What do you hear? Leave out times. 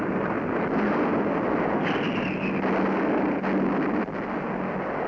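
Continuous heavy rumble of bomb explosions over a steady low drone.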